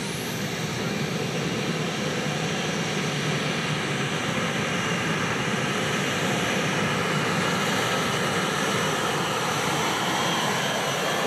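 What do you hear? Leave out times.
Light modified pulling tractor's gas turbine engine running at full power under load.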